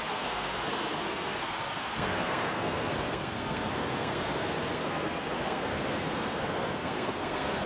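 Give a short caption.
Soyuz-2.1b rocket's engines firing at liftoff: a loud, steady rushing noise like heavy wind.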